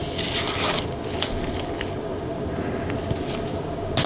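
Trading cards being handled: a soft rustle of cards sliding, with a couple of sharp light clicks, one about one and a half seconds in and one near the end.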